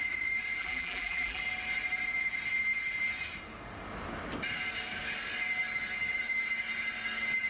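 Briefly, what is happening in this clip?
Steel wheels of a GWR Class 43 HST (InterCity 125) set squealing on the rails as the train rolls into the platform: a loud, steady high-pitched squeal.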